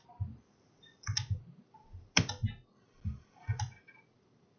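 Computer mouse clicking repeatedly at an irregular pace, several of the clicks in quick pairs, while the trim-away tool is used to pick lines in CAD software.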